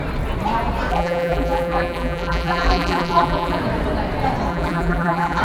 At the lake, A lot of people waiting for fireworks, Frogs sound
Please turn up the volume a little. Binaural recordings, Sony PCM D100+ Soundman OKM II